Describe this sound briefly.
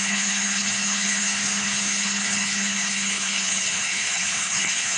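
Electric countertop blender switched on and running steadily, blending banana and milk into a milkshake, with the lid held down by hand.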